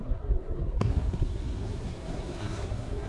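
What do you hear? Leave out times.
Low rumbling wind noise on the microphone with tyre noise from an Ola S1 Pro electric scooter riding downhill.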